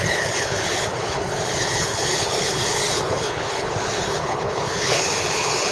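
The six small geared FC-140 electric motors of a cardboard RC model warship running steadily at speed, a constant even drone.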